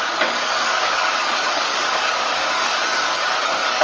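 Slider bed belt conveyor running faintly and steadily, with one light click about half a second in.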